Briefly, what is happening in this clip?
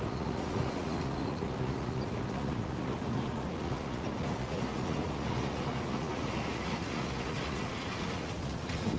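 Trailed John Deere 360 combine harvester running while threshing: a steady mechanical clatter and rumble from its drives and augers, over the hum of the pulling tractor's engine.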